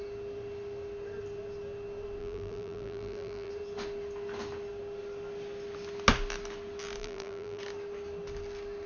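A steady single-pitched tone held without change for about nine and a half seconds, broken once by a sharp click about two-thirds of the way through.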